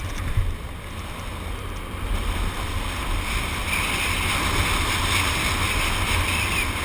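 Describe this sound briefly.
Wind rushing over a GoPro microphone and the steady hiss of gliding over packed snow on a downhill run.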